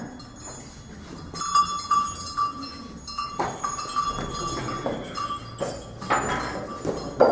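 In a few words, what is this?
bells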